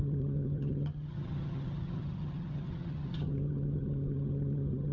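2019 Porsche Cayenne's turbocharged V6 idling through a QuickSilver exhaust while its Bluetooth-actuated valve is switched from a phone. About a second in, the exhaust note changes abruptly to a lower, duller drone, then snaps back to the brighter note about two seconds later, with a brief click at each change.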